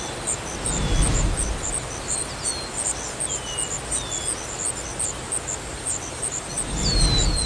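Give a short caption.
Outdoor nature ambience.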